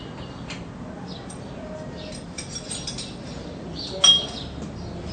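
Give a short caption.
Metal parts of a homemade helicopter's tail-rotor hub clinking and clicking against each other and the aluminium tail-boom tube as they are handled and unscrewed. Scattered light knocks.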